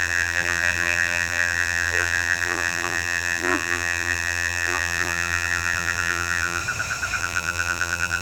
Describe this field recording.
Sound of insects, Frogs chirping, Ecological pool, Zoom H2n MS+XY